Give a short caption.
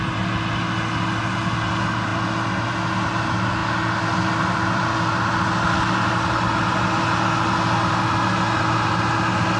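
Agco Allis 9455 tractor pulling a New Holland FP230 pull-type forage harvester as it chops alfalfa: a steady machine drone that grows slowly louder as the rig comes closer.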